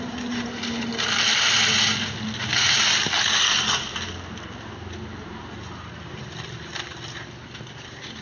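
Dry coconut palm fronds and dead leaves crackling and rustling as they are pulled and trampled, in two loud bursts over the first few seconds, then only faint scattered rustles.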